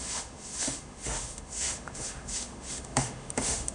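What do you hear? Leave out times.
Wooden spatula scraping and stirring lumpy, crumbly gram flour (besan) roasting in ghee in a nonstick pan, in a series of repeated scraping strokes.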